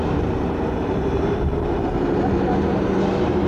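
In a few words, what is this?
transit vehicle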